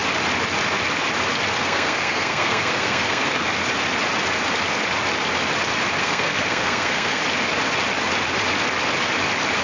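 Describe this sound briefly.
Heavy rain falling steadily on a metal-sheet roof, a dense, even rush of drops that never lets up.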